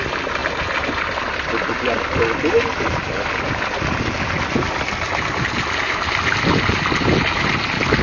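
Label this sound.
wind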